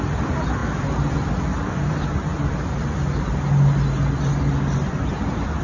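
Steady low hum of street traffic, with an engine drone growing louder about four seconds in.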